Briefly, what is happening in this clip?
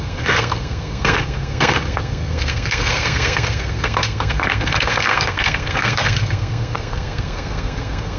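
An icing sugar bag crinkling and light knocks and rustles from a metal mesh sieve over a bowl as the sugar is poured in and sifted.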